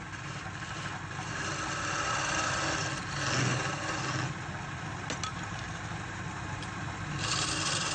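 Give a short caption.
A chisel scraping and cutting into a spinning wooden spindle on a wood lathe.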